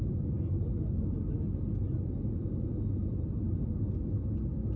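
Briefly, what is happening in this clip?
Jet airliner cabin noise during the climb just after takeoff: the under-wing jet engines at climb thrust and the airflow make a loud, steady, low rumble with a faint hum on top.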